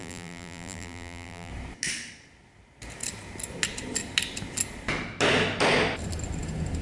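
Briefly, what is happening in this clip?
Leather strap being hand-stitched and fitted: faint handling sounds.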